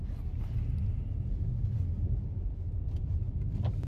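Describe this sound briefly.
Steady low rumble of a car heard from inside the cabin.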